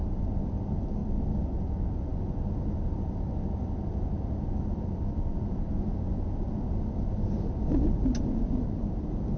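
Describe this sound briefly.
A car driving in the rain, a steady low rumble of tyres and engine heard from inside the car.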